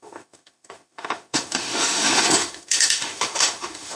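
Cardboard shipping box being cut open with a box cutter and pulled apart: faint ticks at first, then from about one and a half seconds in, dense scraping and rustling with a few sharp clacks.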